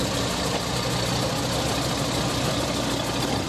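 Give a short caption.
Small narrow-gauge diesel locomotive's engine running steadily with a low, even hum.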